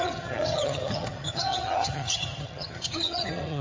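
A basketball dribbled on a hardwood court in an arena, over the steady hum of the crowd, with faint voices beneath.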